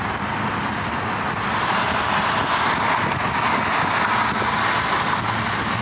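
Steady road traffic noise, even and unbroken.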